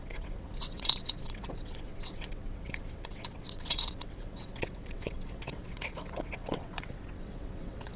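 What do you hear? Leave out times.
Brown tabby cat eating dry kibble from a glass bowl.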